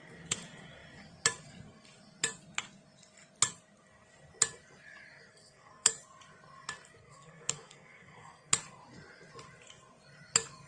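Metal spoon clinking against a glass bowl while stirring cauliflower florets into a thick batter: a dozen or so sharp clinks, about one a second at an uneven pace, with soft stirring noise between them.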